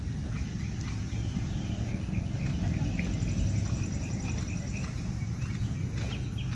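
Outdoor ambience: a low steady rumble, with faint high insect chirps repeating about four times a second near the end.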